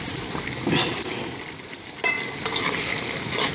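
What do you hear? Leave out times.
Squirrel meat in a thick sauce sizzling in a wok while a metal spoon stirs it, with scrapes and several sharp clicks of the spoon against the pan.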